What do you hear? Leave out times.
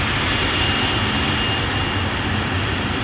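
Wide-body jet airliner's engines running steadily.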